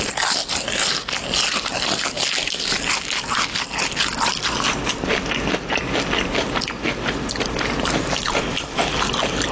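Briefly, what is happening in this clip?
Close-miked crunching and chewing of crispy fried chicken: repeated bites into the battered crust.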